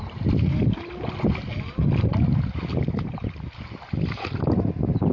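Footsteps wading and sloshing through shallow floodwater and wet grass: a run of irregular splashing steps.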